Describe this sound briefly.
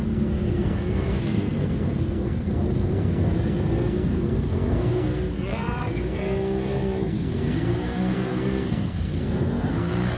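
ATV engine revving hard as it drives through deep mud.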